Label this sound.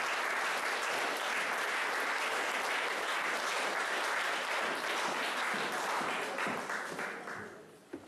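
applause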